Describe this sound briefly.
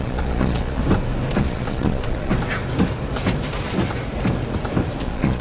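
A vehicle engine running steadily at idle, a low hum.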